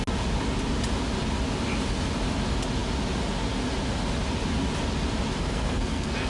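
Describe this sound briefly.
Carrier air handler's ECM blower motor running steadily with its blower compartment open, a steady rush of air with a low hum. It is pulling in air straight from the crawl space, which loads it more than with the door closed.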